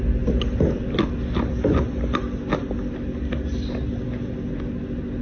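Almonds being chewed with crisp, dry crunching: about six sharp cracks in the first three seconds, then softer crunching.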